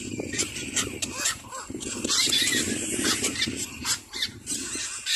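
Little black cormorants calling at the nest: rapid clicking and rasping calls, with a louder call about halfway through.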